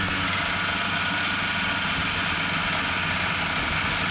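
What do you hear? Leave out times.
Racing kart engine running at low, steady revs as the kart rolls slowly off the track into the pit area, with a steady rushing noise over it.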